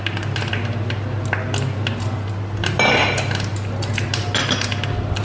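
Tempering crackling in a small steel pan over a gas flame, with scattered sharp clicks and metal clinks of the utensils against the pan over a steady low hum. A short, louder rush about three seconds in.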